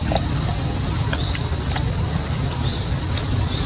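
Steady, shrill insect chorus with a short rising chirp about once a second, over a low rumble and a few faint clicks.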